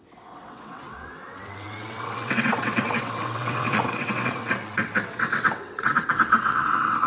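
Automatic dog ball launcher's motor spinning up with a rising whine and running on its highest setting, with rapid irregular knocking over it as an egg loaded in the launcher fails to be thrown.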